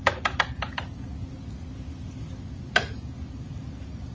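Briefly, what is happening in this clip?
Stylus tapping on a pen-input screen while writing by hand.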